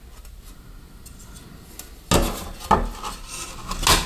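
A sheet of glass being handled and laid down on a wooden worktop: two short scraping knocks a little past two seconds in and about half a second later, then a sharp click near the end.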